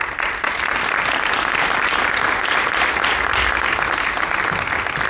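Audience applauding: many hands clapping together, breaking out suddenly and holding steady.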